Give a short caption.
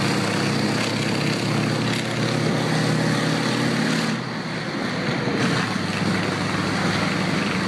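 M4 Sherman tank's engine running as the tank drives on the road, its note rising and falling as it speeds up and slows. The sound changes abruptly a few times.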